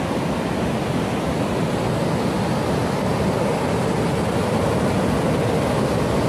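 A mountain stream rushing steadily over rocks and small cascades, growing slightly louder toward the end.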